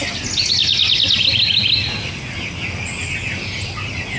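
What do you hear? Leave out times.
A flock of young chicks peeping steadily, high-pitched.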